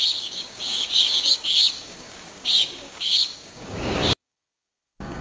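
Birds chirping in short repeated calls, then a brief swell of noise that cuts off abruptly into about a second of silence. Faint outdoor ambience with a few faint chirps follows near the end.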